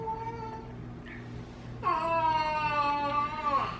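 A baby's long, drawn-out whining cry, held on one pitch for nearly two seconds from about halfway in and dropping at the end, after a fainter brief whimper at the start.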